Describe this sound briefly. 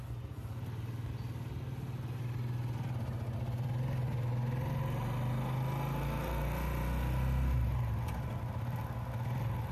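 Motorcycle tricycle's engine running steadily, heard from on board as it rides along a street.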